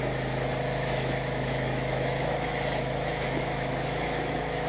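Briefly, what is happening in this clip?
Pressure washer's engine running, its water jet hissing as it blasts a cast-iron Cummins 5.9 engine block.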